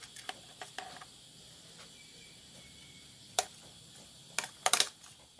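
Metal spoon clinking against a bowl while a herb mixture is scooped onto fish: a few light taps in the first second, a sharp clink about three and a half seconds in, and a quick run of clinks around five seconds.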